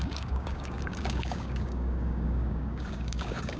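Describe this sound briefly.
River water splashing and sloshing, with many small splashes and clicks over a steady low rumble.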